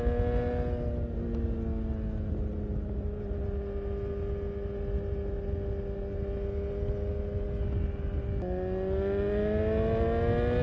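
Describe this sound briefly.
BMW S1000R's inline-four engine running through an Akrapovič full exhaust while riding.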